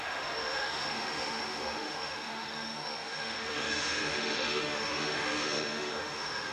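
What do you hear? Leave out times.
Quest Kodiak 100 amphibian's PT6A turboprop engine and propeller running at taxi power.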